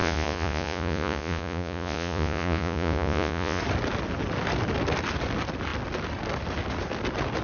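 A train passing close by at speed: a loud rushing noise with rapid clattering of wheels on the rails throughout.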